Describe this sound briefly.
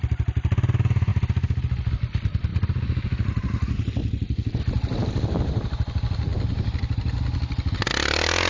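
Two-stroke motocross bikes, among them a Husqvarna 250, revving hard over rough ground, their pitch rising and falling as they accelerate and ease off.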